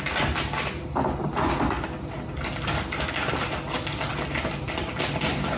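A countertop vacuum sealer being worked by hand: irregular plastic clicks and taps as its lid is pressed shut and its buttons and latches are pressed, with one sharper click about one and a half seconds in.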